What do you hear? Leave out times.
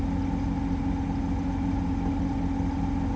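Mercedes-Benz Axor 2528 dump truck's diesel engine idling steadily, heard inside the cab, with an even hum and no change in engine speed.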